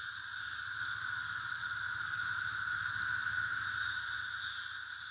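Dense, loud chorus of 17-year periodical cicadas from a mass emergence: a steady, unbroken buzzing with a higher hiss layered above it.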